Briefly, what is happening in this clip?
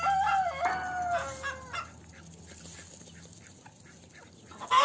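Domestic hens clucking over and over, short calls coming in quick runs.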